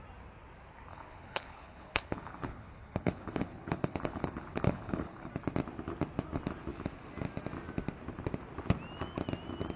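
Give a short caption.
Aerial fireworks shells bursting.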